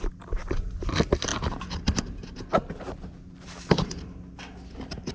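Handling noise from a camera held against an old wooden chapel door: irregular clicks, knocks and scrapes over a low rumble, with one sharper knock about four seconds in.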